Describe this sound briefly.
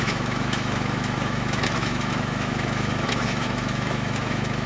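Kubota RJN55 reaper-binder running steadily while cutting rice. Over the engine's even drone come irregular sharp clicks and clatter from the cutting and bundle-tying mechanism.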